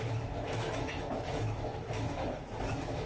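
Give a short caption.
Hand-cranked honey extractor being turned at a steady, easy speed, its crank gears clicking and rattling continuously, with a few sharper knocks.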